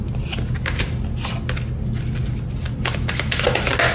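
A deck of oracle cards shuffled by hand, the cards sliding and slapping together. A quick flurry of card flicks comes near the end as cards are pulled from the deck.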